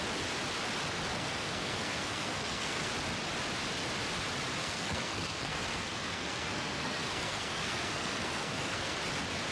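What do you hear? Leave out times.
Loud, steady static hiss with no voice or other sound in it, even and unbroken throughout.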